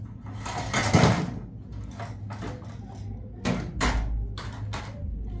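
A plate and a wire grill rack knocking and scraping against a metal tray as grilled food is turned over onto the plate: a longer scrape about half a second in, then a few sharper knocks about three and a half to four and a half seconds in.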